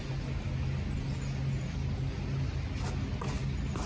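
Steady low outdoor rumble, with a few faint knocks in the last second or so from a tennis ball being struck and bouncing on a clay court.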